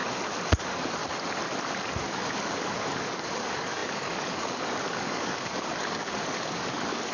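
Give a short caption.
Stream water running steadily over rocks, a constant rushing hiss.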